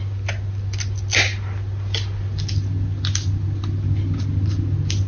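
Scissors snipping the hair of a short human-hair wig at the sideburn: about eight faint, separate snips, the loudest about one and a half seconds in.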